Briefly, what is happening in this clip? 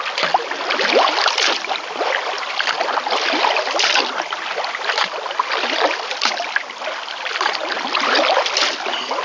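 Kayak paddle strokes in calm water.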